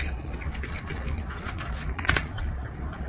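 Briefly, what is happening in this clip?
Cat crunching dry kibble: irregular, crisp chewing crunches, with a few louder crunches spread through.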